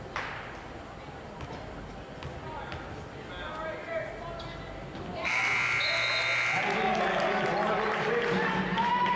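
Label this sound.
buzzer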